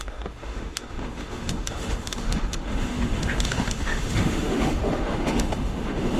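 Mountain bike rolling fast down a packed-dirt trail: tyre rumble and wind on the helmet camera mic, getting louder as the bike picks up speed, with many sharp clicks and rattles from the bike over the ground.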